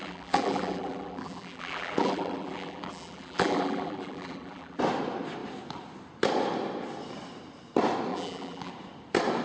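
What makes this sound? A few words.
tennis ball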